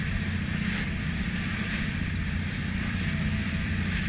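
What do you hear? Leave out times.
A small fishing boat's engine running steadily while the boat is under way.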